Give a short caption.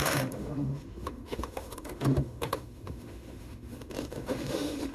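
Electric domestic sewing machine stitching through three layers of fabric and zipper.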